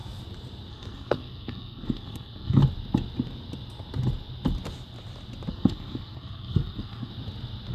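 Hydroboost brake pedal of a Buick Grand National being pressed and worked by foot, giving a series of irregular knocks and clicks over a steady low hum. The pedal is the one showing the hydroboost fault under test.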